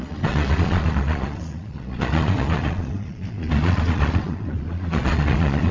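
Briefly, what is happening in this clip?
Double-stack intermodal freight train passing at speed over a railroad diamond crossing.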